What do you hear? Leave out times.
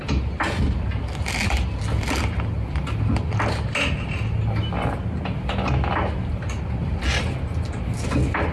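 Scattered, irregular light clicks and metallic knocks over a low steady hum, from hand work with a floor jack and tools around a car.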